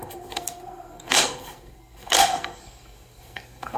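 Two sharp clicks about a second apart, with a few fainter ticks, as the snap-on fabric grille of a Bose 301 speaker is pulled off its pegs.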